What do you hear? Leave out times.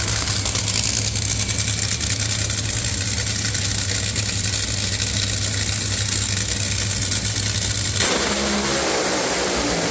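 Drag racing cars running very loud under a steady deep drone.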